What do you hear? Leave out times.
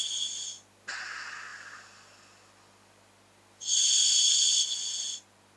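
Breathing through a scuba regulator fitted to a hooded gas mask.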